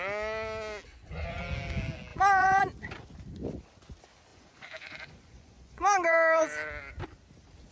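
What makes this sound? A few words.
sheep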